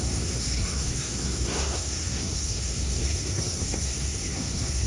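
Steady high-pitched insect chorus from the summer vegetation, with a low steady rumble beneath it.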